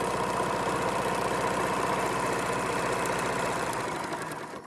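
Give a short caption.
Electric sewing machine running steadily as it stitches in the ditch through the layers of a patchwork quilted cushion top.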